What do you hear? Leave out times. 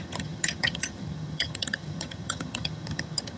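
Computer keyboard being typed on: a run of light, irregularly spaced key clicks as a single word is entered, with short pauses between bursts.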